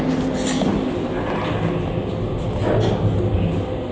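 Low, steady hum inside a moving elevator car, with faint clicks and rustle from a handheld phone.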